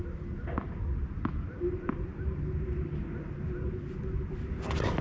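Tennis ball bounced a few times on a clay court, about one bounce every three-quarters of a second, then struck hard by the racket on a serve about five seconds in. The racket hit is the loudest sound, over a faint steady hum.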